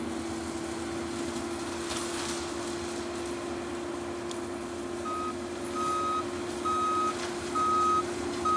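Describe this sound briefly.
John Deere 333G compact track loader running steadily with its mulcher attachment, a continuous machine hum. Its backup alarm beeps while it reverses, in three runs.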